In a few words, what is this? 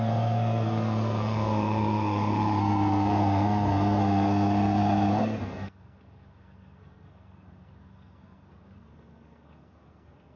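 truck engine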